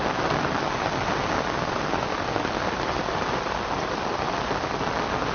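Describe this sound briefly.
Heavy rain falling steadily, with fine drips ticking from a roof edge.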